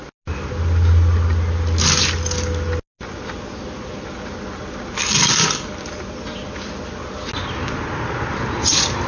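Dry ingredients poured from a measuring cup into a stainless steel Instant Pot inner pot, in separate short pours: dried beans rattle in at the start, another pour about two seconds in, frozen vegetables about five and a half seconds in and rice near the end. A low hum runs for a couple of seconds early on.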